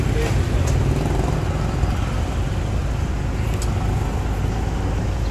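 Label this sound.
traffic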